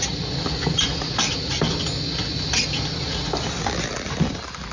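A wooden spatula stirring and scraping a thick dough-like paste in a metal pan on a gas ring, giving a few sharp clicks and knocks, loudest in the first two seconds, over the steady hiss of the gas burner.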